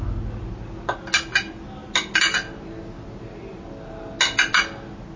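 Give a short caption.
Metal spoon clinking against a glass dish while curry is scooped out and served. The clinks come in four short clusters of two or three.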